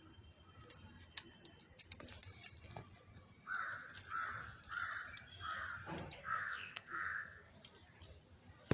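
A green parakeet gives six short calls in an even series, between about three and a half and seven and a half seconds in. Before them comes a run of sharp clicks and rattles as it works its beak on a beaded cloth tassel.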